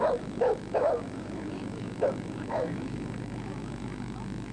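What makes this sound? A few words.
dog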